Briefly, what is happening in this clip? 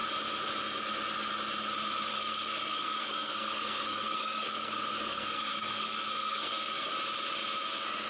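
Band sawmill running steadily while acacia logs are fed through the blade, with a constant high whine over the motor's hum.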